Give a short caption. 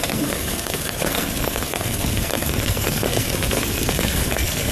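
Heavy rain falling on a tarp, with many sharp individual drop impacts over a steady hiss of rain.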